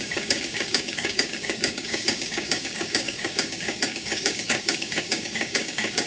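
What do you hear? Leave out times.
Two small live-steam model engines, a hypocycloidal engine and a beam engine, running together on steam: a fast, light ticking clatter from the mechanisms and exhaust over a steady hiss of steam.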